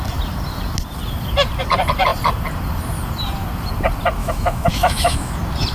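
Domestic geese honking in two quick runs of short calls, one about one and a half seconds in and another about four seconds in, over a steady low rumble. A single sharp knock sounds about a second in.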